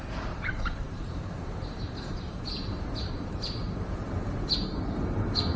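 Yellow-vented bulbul calling: a quick two-note call about a second in, then a run of short, high, downward-flicking notes repeated every half second or so. A steady low rumble runs underneath.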